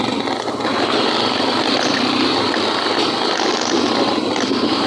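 Motorcycle ridden over a rough, potholed dirt road: its engine runs steadily under wind and road noise, with several sharp rattling knocks from the bumps.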